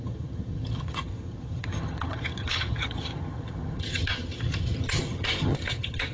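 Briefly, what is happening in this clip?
Plastic packaging crinkling and rustling in two loud spells as the CD player's parts are unwrapped.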